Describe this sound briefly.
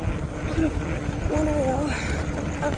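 Low wind noise on the microphone of a camera carried on a moving bicycle.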